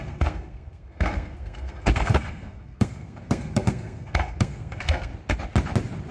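Aerial firework shells bursting in quick succession during a fireworks display: many sharp bangs, one after another, with a steady rush of noise between them.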